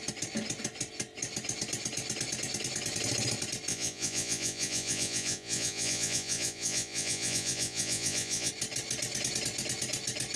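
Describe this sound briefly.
Stuart No. 4 model steam engine running on compressed air.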